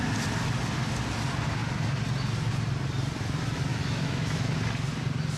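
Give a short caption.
Steady rumble of motor traffic, motorbikes and cars.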